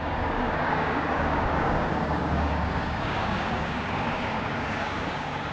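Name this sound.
motorcycle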